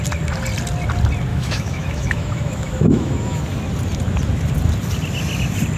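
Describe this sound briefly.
Footsteps splashing through shallow water and mud.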